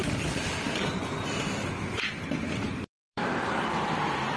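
A sliding window being moved along its track, with a few sharp clicks and knocks from the frame, the loudest about two seconds in. After a brief cut, steady street ambience.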